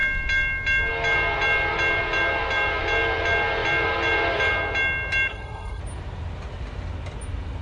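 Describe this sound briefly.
Norfolk Southern freight train approaching, led by a GE AC44C6M locomotive sounding its air horn in four long blasts, with a low diesel rumble that grows louder as the train nears.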